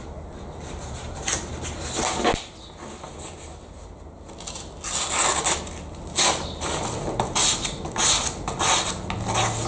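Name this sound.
paper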